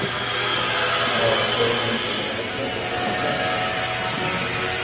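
Blade mQX quadcopter's four small electric motors and propellers whining steadily, the pitch wavering slightly as the throttle changes.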